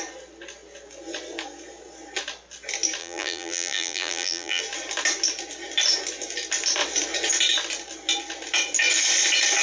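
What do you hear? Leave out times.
Typewriters clacking in a typing class.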